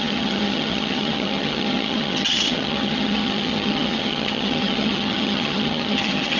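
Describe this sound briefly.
TIG welding arc burning steadily on thin-walled steel tube: an even buzzing hiss with a faint steady hum, broken only by a few small clicks.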